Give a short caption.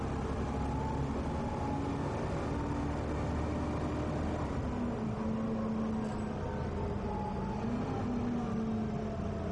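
Volvo B7TL double-decker bus's engine and drivetrain running under way, heard inside from the upper deck as a steady low rumble. The engine note climbs slowly.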